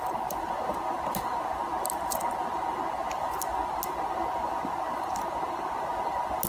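Small, scattered metallic clicks of a hook pick and tension wrench working the pins of a euro-profile cylinder lock, with one louder click about six seconds in as a pin sets. A faint steady hum runs underneath.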